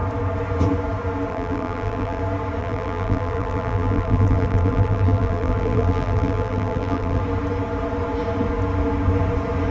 Maribor, Slovenia - one square meter: handrail support poles, second pair
a series of poles along the riverside that once supported handrails for a now-overgrown staircase down to the waters edge. the handrails are now gone, leaving the poles open to resonate with the surrounding noise. all recordings on this spot were made within a few square meters' radius.